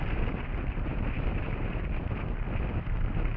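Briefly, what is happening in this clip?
Steady wind noise buffeting the microphone of a motorcycle riding at road speed, with the engine running underneath.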